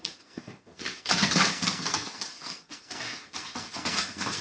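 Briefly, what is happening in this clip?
Chinese Crested puppies playing and making small-dog noises.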